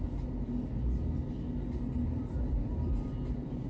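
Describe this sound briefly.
Car engine idling, a low steady rumble heard from inside the cabin, with a few faint clicks.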